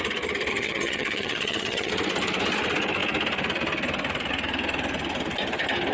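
Farm tractor's diesel engine running steadily close by, with a fast, even beat, as it pulls an implement through the field. Two sharp knocks sound about five and a half seconds in.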